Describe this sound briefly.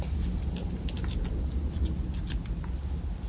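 Small plastic fine-tooth comb scraping and picking at a scalp to lift dandruff flakes: faint, irregular scratchy ticks over a low steady hum.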